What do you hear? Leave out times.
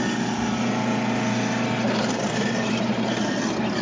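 A sink food-waste disposal unit running and grinding chunks of zucchini flushed in with hose water: a steady grinding hum with water running through it.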